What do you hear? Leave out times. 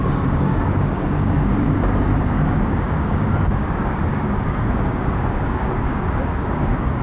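Steady city street noise of traffic.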